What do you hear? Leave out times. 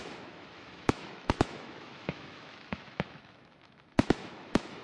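Aerial firework shells bursting: sharp bangs, each trailing off in a long echo.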